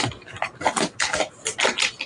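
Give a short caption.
A trading card pack's wrapper being torn open and crinkled by hand.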